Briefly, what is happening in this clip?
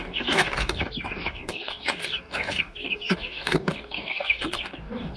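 A flock of young Silver Laced Wyandotte chickens cheeping continuously as they feed, with many sharp taps of beaks pecking.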